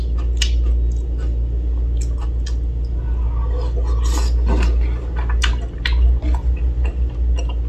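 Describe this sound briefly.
Person eating chewy jjolmyeon noodles and tteokbokki with chopsticks.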